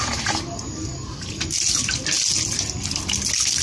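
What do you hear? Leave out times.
Water splashed by hand onto a horse's belly and legs, splashing and dripping onto wet, muddy ground in irregular bursts as the coat is washed and rubbed.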